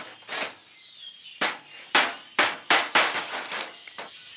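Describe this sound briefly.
Metalworking tool sounds. A short burst of noise comes first.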